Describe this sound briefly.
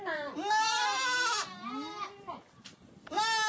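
Young goats bleating over and over, about nine quavering bleats coming irregularly, a few of them long and drawn out.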